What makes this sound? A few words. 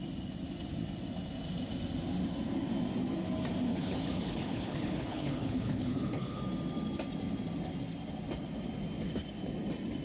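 train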